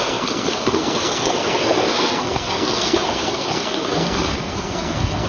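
Steady rushing and splashing of water, with indistinct voices of people around it.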